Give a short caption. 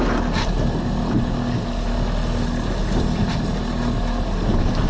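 A boat's outboard motor running steadily at low speed while a big-game fishing reel is cranked against a hooked fish, its mechanism clicking.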